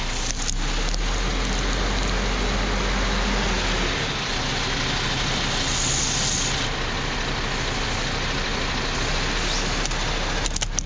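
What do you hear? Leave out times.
A heavy truck's engine running at a steady low rumble as the truck creeps forward and its tyre rolls over plastic toys. Brief sharp cracks of plastic breaking come several times.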